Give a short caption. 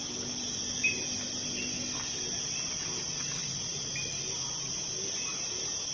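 Night insect chorus of crickets or katydids: a steady, dense high-pitched trilling.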